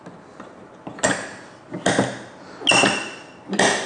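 Aftermarket hold-down clamp being turned down onto a RotopaX container, giving four sharp clicks just under a second apart as it tightens.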